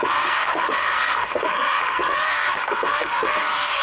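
Flywheel motors of a 3D-printed full-auto Nerf Rival blaster spinning with a steady whine, while foam balls are fed through and fired in short, irregular bursts of sharp clacks.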